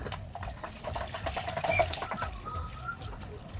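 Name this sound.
water tap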